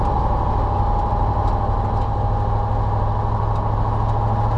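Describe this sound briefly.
Ural logging truck's YaMZ-238 V8 diesel running steadily while driving, heard close up from the hood.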